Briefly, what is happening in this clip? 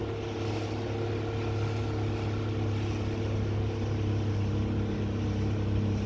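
Motorboat engine running steadily as the boat cruises, a constant low drone with several steady tones above it, over the rush of water and wind.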